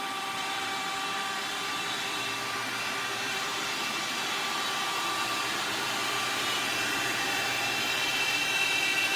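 A CNC machine's router motor running steadily, a whine over a rushing sound, getting a little louder near the end.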